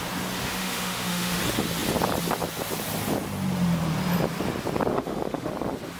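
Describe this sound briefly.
Cars driving past one after another, each swelling and fading with tyre and engine noise, with some wind on the microphone.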